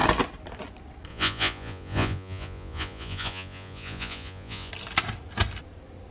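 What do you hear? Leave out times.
Hands handling small plastic model parts and masking tape on a cutting mat: a run of irregular light clicks and taps.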